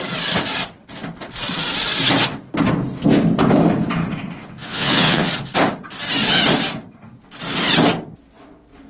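Rectangular galvanized sheet-metal duct being handled and turned over on a concrete floor: about six scraping, rubbing swells of noise, each around a second long.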